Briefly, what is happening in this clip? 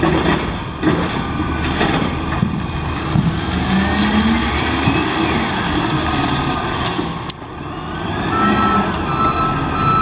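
Autocar ACX garbage truck with a Scorpion automated side-loader body driving off and turning around: its diesel engine rises and falls in pitch.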